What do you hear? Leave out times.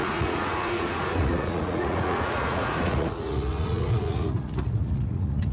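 Mercedes-AMG GT S twin-turbo V8 at full throttle on a hard launch, its note rising.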